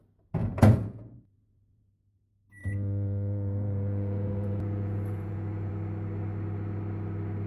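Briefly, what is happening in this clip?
Kenwood microwave oven.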